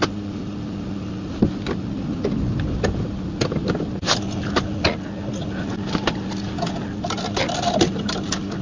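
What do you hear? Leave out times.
Small metallic clicks, taps and rattles of copper plumbing pipe, elbow fittings and binding wire being handled and fitted together on a workbench.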